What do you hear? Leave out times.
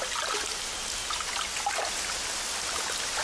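Light rain falling: a steady hiss with scattered louder drips.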